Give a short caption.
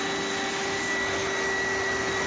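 Hoover SteamVac Widepath carpet cleaner running steadily while scrubbing a linoleum floor: an even suction-motor rush with a steady high whine.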